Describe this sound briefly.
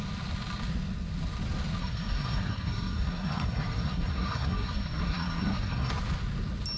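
Steady low rumble of tyres on a gravel dirt road mixed with wind noise, with a faint steady whine underneath, from a vehicle travelling along the road.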